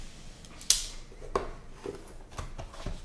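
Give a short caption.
A 2020 Panini Rookies & Stars football hobby box being torn open by hand, and its foil-wrapped card packs crinkling and rustling as they are pulled out and stacked. The sound comes as irregular crackles and snaps, with denser rustling several times.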